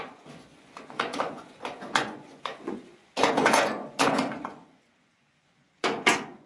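Metal knocks and scraping clatter from a small sheet-steel repair piece being handled and fitted against a car body's drip rail, then two sharp knocks near the end.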